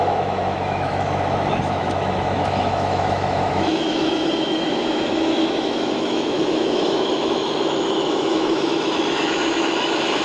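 Engine sound of RC model trucks, a steady low drone. It changes abruptly about three and a half seconds in to a different, higher-pitched steady drone.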